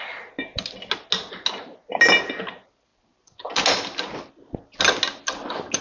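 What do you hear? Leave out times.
A metal tube being pushed into a lathe's chuck and steady rest by hand, clanking and scraping metal on metal. There are several sharp, ringing clanks.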